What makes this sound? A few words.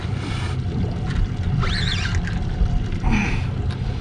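water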